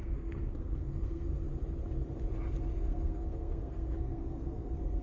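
Steady low rumble with a faint steady hum and a few light ticks.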